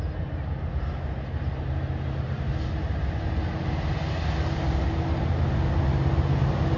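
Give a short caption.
Union Pacific diesel freight locomotive approaching, its engine rumble growing steadily louder. It sounds its multi-chime horn.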